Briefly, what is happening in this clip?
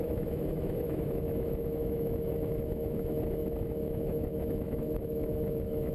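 A 1984 BMW R100RS's air-cooled flat-twin boxer engine cruises at freeway speed under heavy wind and road rush. The engine note holds steady, dips slightly.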